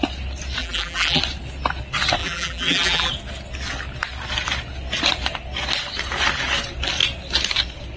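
Footsteps on dry leaves and twigs of a forest floor: irregular crackles and snaps, with a short rustle of vegetation about three seconds in.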